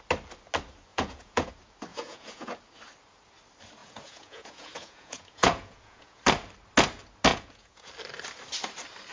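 Old rubber cargo-hatch seal being pushed by hand onto the fiberglass edge of a C5 Corvette's hatch opening, giving a run of sharp thunks about two a second. The thunks pause for a couple of seconds midway, then start again.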